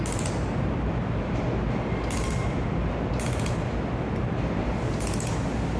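Handheld laser welding gun firing four short bursts on a metal part, each a rapid high crackle of clicks, over a steady low machine hum.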